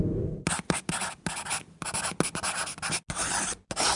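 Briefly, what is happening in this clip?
A pen scratching across a sheet of paper in quick, uneven strokes, writing by hand.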